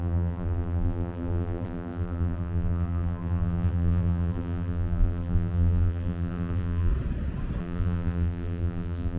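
City street ambience: a steady low rumble of traffic mixed with wind buffeting the microphone.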